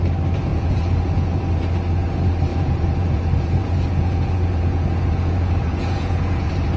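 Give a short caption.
Dennis Dart SLF bus's Euro 3 Cummins engine running at a steady, unchanging speed, heard from inside the bus, with a low drone and faint steady whines.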